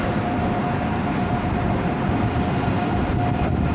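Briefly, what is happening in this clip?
ICE 3 high-speed electric train running into a station platform and slowing.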